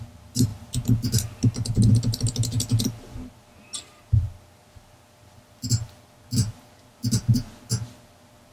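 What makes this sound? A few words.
keyboard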